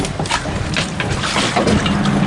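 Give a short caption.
Water splashing around a landing net dipped in the water beside a boat, with scattered knocks and wind rumbling on the microphone.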